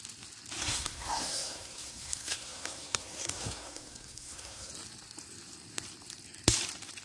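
Small campfire of twigs and brush crackling, with scattered sharp pops and snaps as the burning sticks are stirred; the loudest snap comes about six and a half seconds in.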